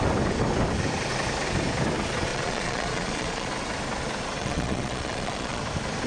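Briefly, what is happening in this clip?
IVECO Stralis truck's diesel engine being cranked, with two short breaks.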